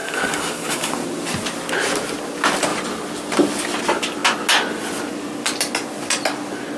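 Light household clicks and knocks, irregular, with several in quick succession in the second half, over a faint steady hum.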